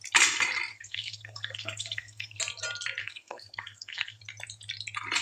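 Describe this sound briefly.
Hot oil crackling and sizzling as round battered fritters deep-fry in a wok.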